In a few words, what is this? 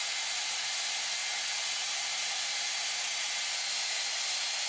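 hair dryer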